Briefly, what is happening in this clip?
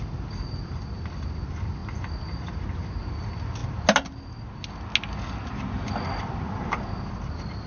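Scattered light metallic clicks and clinks of a socket extension and socket on the starter's lower mounting bolt as it is worked loose.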